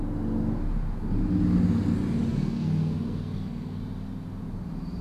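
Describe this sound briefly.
A passing vehicle.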